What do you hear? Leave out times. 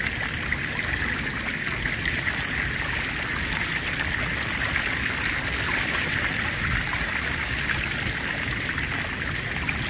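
Steady rushing outdoor noise of wind and distant surf.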